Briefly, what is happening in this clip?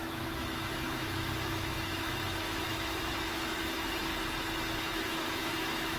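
Hot air rework gun blowing a steady stream of hot air to heat the solder pads on a circuit board: an even rushing hiss with a constant low hum underneath.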